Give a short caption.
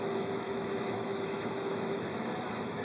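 Steady drone of a combine harvester, heard from inside its cab while it harvests a crop.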